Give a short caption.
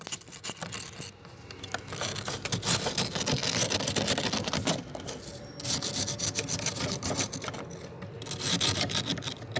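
A tool scraping thick, powdery freezer frost.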